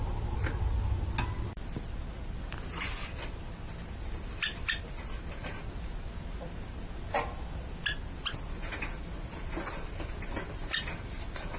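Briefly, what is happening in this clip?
Java sparrows moving about a wire cage: faint, scattered clicks, taps and scratches of feet and beaks on perches and bars, irregular throughout.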